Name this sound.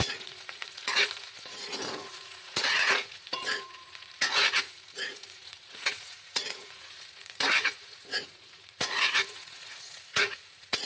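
frying food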